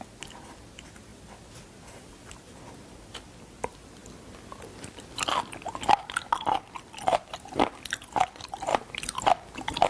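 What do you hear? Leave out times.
Close-miked chewing of raw sliced spoon worm (gaebul), many quick wet chews and bites one after another.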